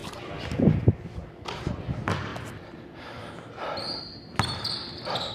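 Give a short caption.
A basketball being dribbled on a hardwood gym floor.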